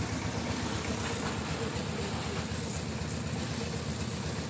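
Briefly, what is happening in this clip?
Engine of construction equipment at a concrete pour running steadily.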